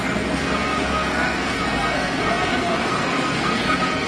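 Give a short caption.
Steady, loud apron noise around a parked Airbus A380.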